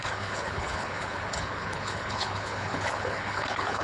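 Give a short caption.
A sheet of grid paper being folded and creased by hand: faint rustles and sharp little crackles over a steady hiss.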